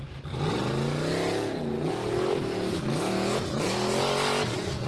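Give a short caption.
A rock bouncer's engine revving in repeated bursts as it climbs a rocky hill, its pitch rising and falling with each blip of the throttle.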